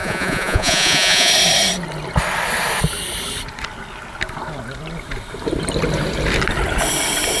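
Scuba diver breathing through a Scubapro regulator underwater: a long hissing inhalation near the start and another near the end, with exhaled bubbles burbling in between.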